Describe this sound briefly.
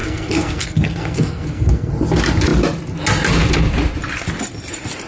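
Keys jangling and rattling in irregular clinks while being carried on the move.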